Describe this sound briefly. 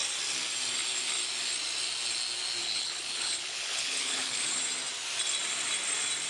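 Small electric angle grinder with a 4–5 inch diamond cup wheel grinding cured polyurea crack filler flush with a concrete floor: a steady high motor whine over the scrape of the wheel.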